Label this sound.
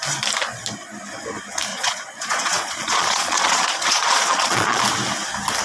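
foil packet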